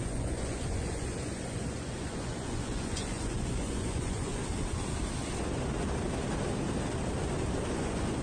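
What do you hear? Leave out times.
Steady rush of fast-flowing water, a mountain river or waterfall, with an even hiss.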